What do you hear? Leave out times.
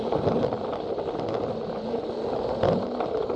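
Plarail battery-powered toy train running along plastic track: a steady motor whir with the wheels rattling and scraping over the rails, and irregular clicks as it passes the track joints.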